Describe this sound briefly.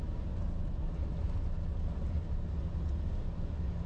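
Volvo FH 460 truck's 13-litre six-cylinder diesel running steadily with road rumble, a deep even drone.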